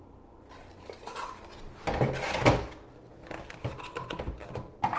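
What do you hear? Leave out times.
Plastic scraping and clunks as the cylindrical HEPA filter is handled and fitted back into a Levoit Core 300 air purifier and its round bottom cover is turned by hand. A couple of faint clicks first.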